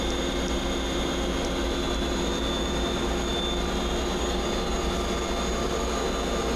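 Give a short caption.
Doosan Puma 300C CNC turning center powered up and running, a steady hum and whir from the machine with several steady tones.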